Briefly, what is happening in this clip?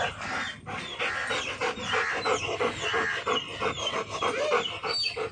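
German shepherd dog panting, with many short rising and falling whines.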